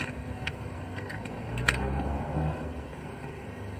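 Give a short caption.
A steady low hum.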